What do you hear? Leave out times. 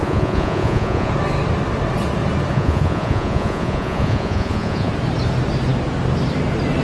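Street traffic: motor vehicle engines running and tyres on the road in a steady, continuous rumble.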